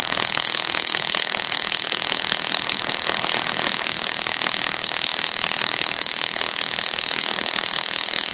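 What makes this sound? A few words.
medical laser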